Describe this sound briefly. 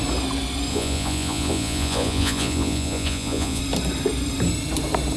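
Electric fishing reel winding in line against a hooked fish.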